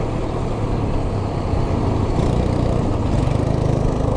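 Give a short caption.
Go-kart engine running hard, heard close up from the driver's seat. It is a steady loud drone whose pitch rises gently at times as the throttle is held through the straights.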